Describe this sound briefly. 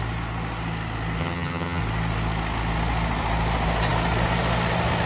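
Ferguson TEF-20 tractor's four-cylinder diesel engine running steadily at low speed while it is driven.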